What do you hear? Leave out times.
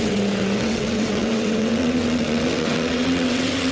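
Super modified four-wheel-drive pulling truck's engine at full throttle on a pull.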